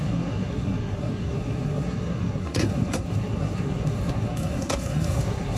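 Sharp knocks in a vending machine's dispensing tray as a fresh coconut is reached for and taken out: two close together about three seconds in, and one more about five seconds in. Under them runs a steady low rumble of road traffic.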